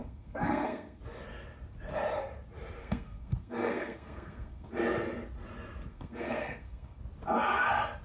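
A person breathing hard from exertion, with a heavy breath about every second and a half and lighter ones between, the loudest near the end. Two small clicks come in the middle.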